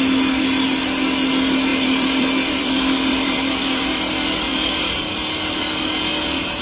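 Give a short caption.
CNC wood lathe running, spinning and shaping a wooden spindle.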